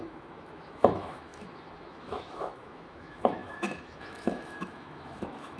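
Large kitchen knife chopping raw beef into small pieces on a wooden cutting board: irregular knocks of the blade hitting the board, about eight in all, the first two the loudest.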